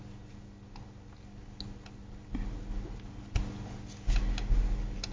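Scattered soft clicks and handling noises as paracord is threaded and pulled through a small metal key ring, with a few dull low bumps a little past the middle.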